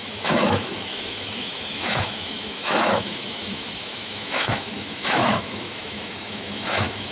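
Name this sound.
scraping tool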